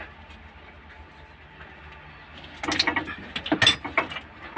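Several sharp metallic clicks and knocks from hand tools and fuel-line fittings being worked in a diesel engine bay. They come irregularly in the second half, over a low steady hum.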